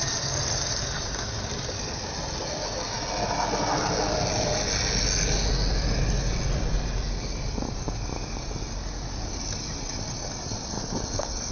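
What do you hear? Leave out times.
Model railway steam locomotive and its freight wagons running on the layout track: a steady high whirring hiss from the small motor and the wheels on the rails.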